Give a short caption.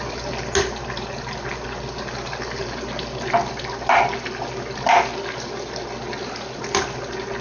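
A spatula scraping tomato paste out of a can and knocking it off into a cooking pot: about a dozen sharp, irregular knocks over a steady hiss.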